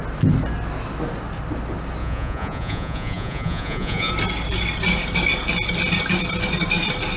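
Wire whisk beating milk and sugar in a glass bowl, its wires clinking rapidly against the glass from about halfway through. A single knock about half a second in.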